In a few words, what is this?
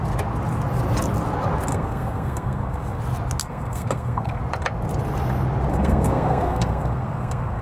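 turbocharger fitting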